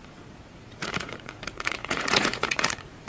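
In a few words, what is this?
plastic bag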